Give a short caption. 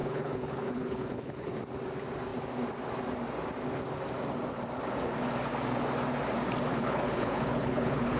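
A Skeeter bass boat underway at speed: its outboard motor runs steadily while water rushes along the hull and wind buffets the microphone.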